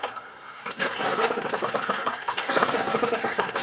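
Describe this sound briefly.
Two-stroke snowblower engine being cranked over without catching.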